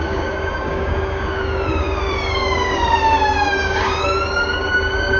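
A pitched tone with overtones slides slowly downward, then swoops quickly back up about three and a half seconds in and levels off, over a steady lower hum and a low rumble.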